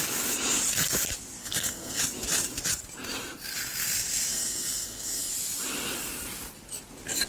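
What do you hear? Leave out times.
Wooden comb drawn through hair close to the microphone.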